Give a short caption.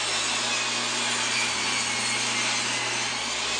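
Table saw running and cutting through a wooden panel.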